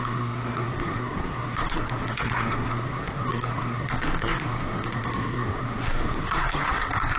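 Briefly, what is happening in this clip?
Typing on a computer keyboard: scattered keystrokes.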